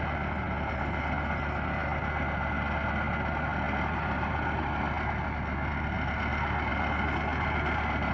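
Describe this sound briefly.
Dewan Foton tractor's diesel engine running steadily as it drives through a flooded canal, with water churning around its wheels.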